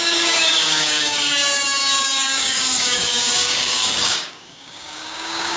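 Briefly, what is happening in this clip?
Hand-held rotary tool with an abrasive cut-off disc cutting thin galvanised steel sheet: a high motor whine over a gritty cutting hiss, its pitch sagging and recovering as the disc bites.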